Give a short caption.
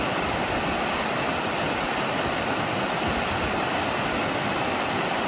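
Small rocky creek rushing downhill over stones: a steady, even rush of water.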